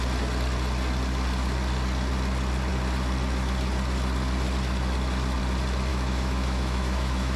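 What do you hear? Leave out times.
Gehl long-box forage blower running at speed, driven by a Case 830 tractor, while chopped sorghum-sudangrass is fed into its hopper from a self-unloading forage wagon. Steady, loud mechanical noise with a constant low engine hum underneath.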